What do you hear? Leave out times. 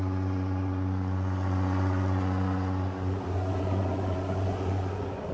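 Boat engine running steadily, a loud, even drone heard aboard a moving boat.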